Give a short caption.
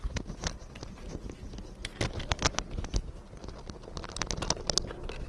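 Plastic CD jewel case being opened and handled: a string of small clicks and light taps as the disc is taken out.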